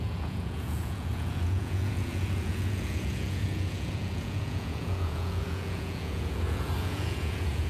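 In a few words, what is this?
road traffic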